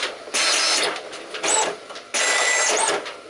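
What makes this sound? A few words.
dot matrix printer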